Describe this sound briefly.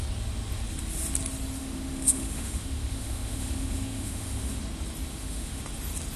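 A steady low rumble with a fainter hum over it, and a few light ticks.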